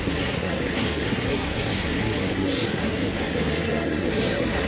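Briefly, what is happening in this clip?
A steady mechanical hum with a low rumble that holds constant, with a few faint ticks scattered through it.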